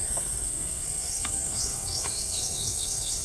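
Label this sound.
watering can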